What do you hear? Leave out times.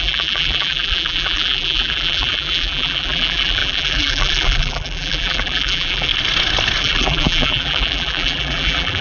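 Mountain bike riding fast down a dirt forest trail: a steady rush of tyres on dirt with wind rumble, broken by several sharp knocks and rattles of the bike over bumps.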